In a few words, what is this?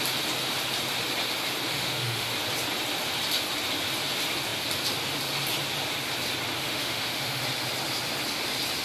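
rain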